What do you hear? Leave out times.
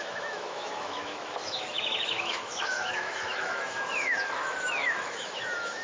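Outdoor ambience of wild birds calling.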